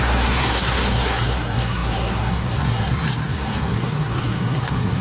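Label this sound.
wind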